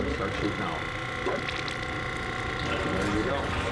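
Small electric transfer pump running with a steady whine, pumping used cooking oil through a hose into a filter bucket.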